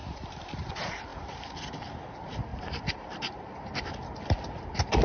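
Steady background hiss with small scattered knocks, then near the end two sharp thuds of a football, about two-thirds of a second apart: it is kicked and then strikes close to the phone by the goal.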